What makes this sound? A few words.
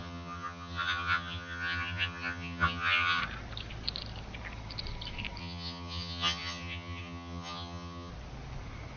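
chipmunk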